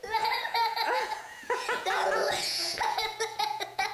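A young girl laughing and giggling in quick bursts, opening with a high squeal.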